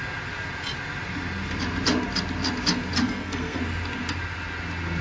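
Steady low hum of workshop machinery, with a quick run of light metallic clicks about two seconds in and one more a little later as a handmade 30 bore pistol is handled.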